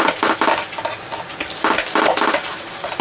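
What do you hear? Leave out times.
Hands pressing and patting oiled yeast dough flat on a wooden tabletop.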